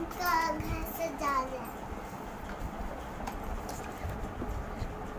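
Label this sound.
voice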